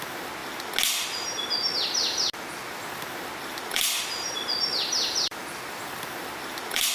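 A sharp snap three times, about three seconds apart, the first two each followed by a short run of high bird chirps and quick falling notes, over a steady hiss; the same three-second stretch of sound repeats.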